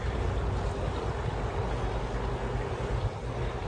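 Steady rush of running water from a garden pond, an even hiss with no rhythm.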